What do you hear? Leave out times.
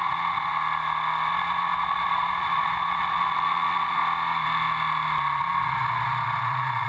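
Ducati Sport 1000's air-cooled L-twin engine running under way.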